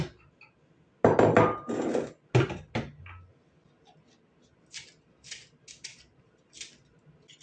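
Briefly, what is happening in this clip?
Handling noises: a few knocks and thuds with some rubbing as objects are picked up and put down.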